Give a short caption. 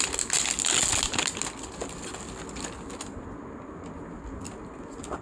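Thin clear plastic wrapping crinkling and tearing in irregular bursts, with a few sharp clicks, as a jar and its plastic-wrapped scoop are unwrapped.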